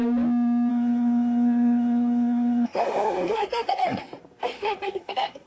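A loud steady tone for about three seconds, cutting off suddenly, followed by a young girl laughing.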